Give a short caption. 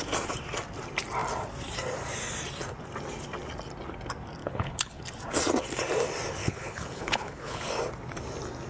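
Chewing and biting of spiced sheep's head meat, with gloved hands tearing and scraping the meat off the skull bones. The sounds are irregular wet clicks and smacks, with no steady rhythm.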